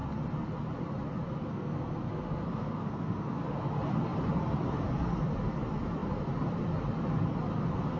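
A flatbed semi-truck driving along, with its engine and road noise making a steady, even din.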